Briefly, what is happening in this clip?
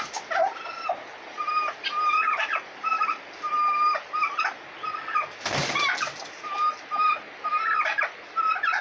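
Chickens clucking in short, repeated calls, broken a few times by loud bursts of wing-flapping as a tom turkey and a rooster fight.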